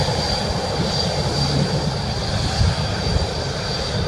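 Boeing 787-8's Rolls-Royce Trent 1000 turbofans running as the airliner rolls along the runway: a steady high whine over a broad rushing rumble.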